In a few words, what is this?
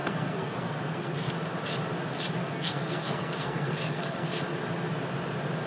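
knife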